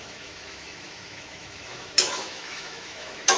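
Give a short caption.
Green banana and potato pieces frying gently in hot oil in a kadai, with light scrapes of a spatula.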